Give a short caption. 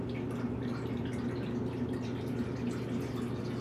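Water poured from a glass measuring cup into a stainless steel stockpot, a continuous splashing trickle, over a steady low hum.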